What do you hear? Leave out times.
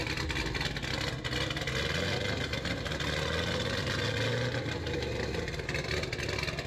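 A car engine running loud and close, swelling a few times.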